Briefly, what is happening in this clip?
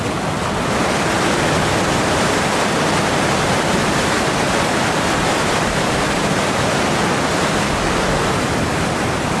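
Flash floodwater, thick with mud and debris, rushing in a loud, steady noise of churning water.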